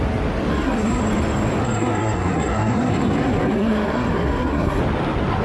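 City street traffic: vehicle engines and passing cars in a steady wash of noise.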